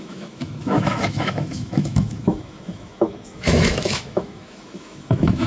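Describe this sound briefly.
Handling noises of figures being moved on a tabletop: irregular scrapes, rustles and short clicks as the statuettes' bases are turned and set down.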